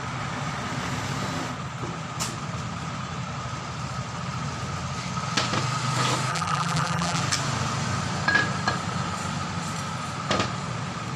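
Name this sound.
metal parts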